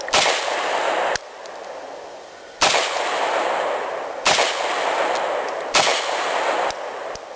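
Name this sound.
pistol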